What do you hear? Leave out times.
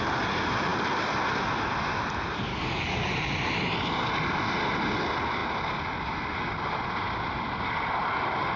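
Antonov An-124 Ruslan's four D-18T turbofan engines running loud as the freighter rolls out along the runway after landing.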